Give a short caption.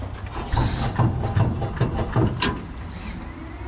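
1966 Chevy Impala's 400 small-block V8 being cranked on the starter from cold, turning over in several bursts of rhythmic strokes without catching; it is hard to start.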